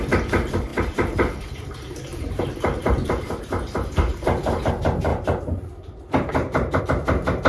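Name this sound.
knocking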